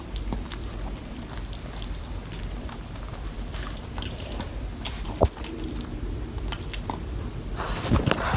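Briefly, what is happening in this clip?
Pekingese dog chewing and biting at a foot, faint soft mouthing sounds.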